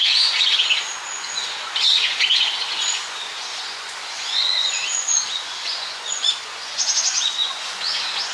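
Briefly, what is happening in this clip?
A stream's water running steadily.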